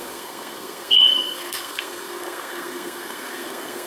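A short, high-pitched squeak-like tone about a second in, dropping slightly in pitch, then two sharp clicks, over faint room tone.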